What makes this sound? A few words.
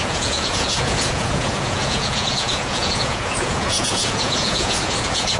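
finch flock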